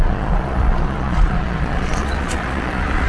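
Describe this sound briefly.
A vehicle passing by.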